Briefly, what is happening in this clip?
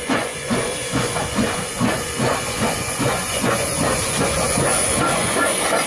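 Soviet class L steam locomotive pulling away.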